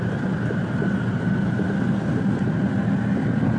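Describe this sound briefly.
Steady running noise inside a carriage of an N700 Shinkansen at speed: a continuous low rumble from the wheels and track, with a faint high whine held steady above it.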